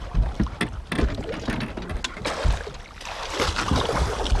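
Handling noise of a musky rod and baitcasting reel held close to the microphone: irregular knocks, low thumps and rubbing as the reel is cranked against a hooked musky.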